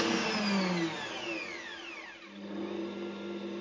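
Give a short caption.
Bosch MUM58L20 stand mixer's motor running with the kneading hook turning in an empty bowl, a steady whine.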